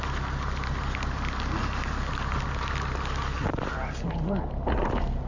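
Steady rushing noise of rain and wind on the microphone, with low rumble from traffic on the wet road. Two sharp thumps come about three and a half and four and a half seconds in.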